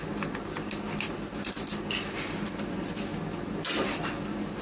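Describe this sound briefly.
Steady low hum, typical of aquarium equipment, under scattered crackles and clicks.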